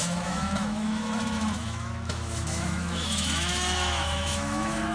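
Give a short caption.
A herd of penned cattle bawling and mooing, many overlapping calls one after another throughout.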